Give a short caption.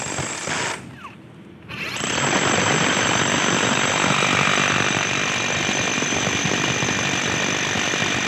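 Makita HR005G 40Vmax XGT brushless cordless rotary hammer hammer-drilling into stone wall cladding with a large masonry bit.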